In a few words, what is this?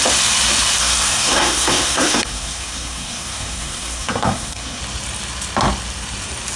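frying pan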